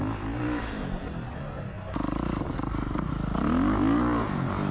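Kawasaki KX450 dirt bike's single-cylinder four-stroke engine revving up and back down twice, running at low revs with evenly spaced firing pulses in between.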